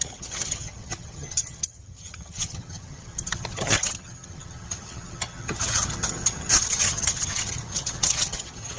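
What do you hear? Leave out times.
Dried bay leaves and black peppercorns dropped into an empty glass jar, ticking and clinking against the glass in scattered clicks, with the crinkle of the paper spice packet.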